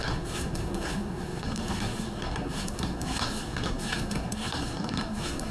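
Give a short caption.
Computer keyboard keys and mouse buttons clicking irregularly as a 3D mesh is edited, a few clicks louder than the rest, over a faint steady low hum.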